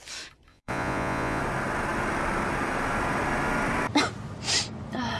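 A woman sneezing: one sharp voiced burst about four seconds in, then two quieter breathy bursts, after a stretch of steady rushing background noise. The voiced tail of another sneeze fades out at the very start.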